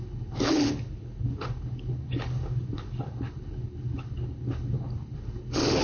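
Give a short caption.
A person slurping black-bean-sauce jjajang ramen noodles.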